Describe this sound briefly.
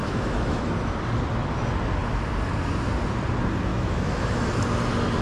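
Steady road traffic at a busy multi-lane intersection: cars, buses and trucks passing and idling.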